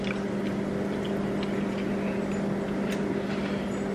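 A steady machine-like hum with a strong low tone and several higher tones holding level throughout, with a few faint smacks and ticks of spaghetti being eaten with plastic forks over it.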